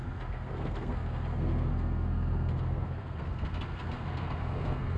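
Toyota Landcruiser 79 Series ute cruising along, heard from inside the cab: a steady low engine drone under road and wind noise.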